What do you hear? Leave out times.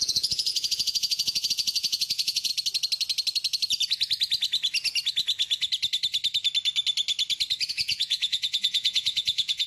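Fischer's lovebird singing a long, unbroken ngekek.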